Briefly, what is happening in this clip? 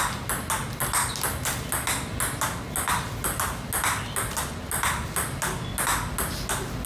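Table tennis forehand rally.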